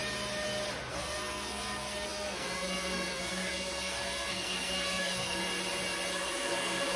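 Taiyo Typhoon RC toy hovercraft's small electric lift fan and rear propeller fans whirring steadily as it hovers along. The tone shifts a little about two and a half seconds in as the fan speeds change.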